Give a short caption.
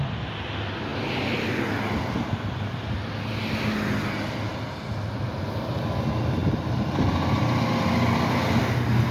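Road traffic: several cars pass one after another with a swell and fade of tyre hiss over engine hum.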